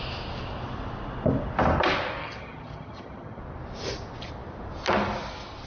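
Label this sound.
workshop handling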